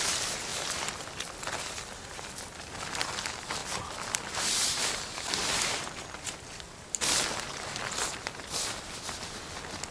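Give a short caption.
Tent fabric of a small Splav one-man tent rustling and crinkling in irregular bursts as it is spread out and pitched, with scuffing steps on the forest floor and occasional light clicks and knocks.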